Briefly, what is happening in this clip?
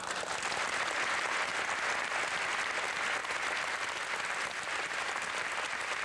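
Audience applauding steadily.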